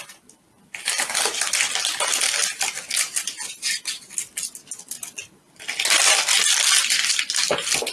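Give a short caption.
Plastic MRE ration packaging rustled, crinkled and torn open by hand in several spells, with packets set down on a metal tray.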